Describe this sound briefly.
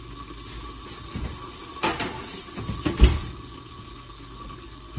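Green beans steaming and sizzling in a covered cast iron skillet, a steady low hiss.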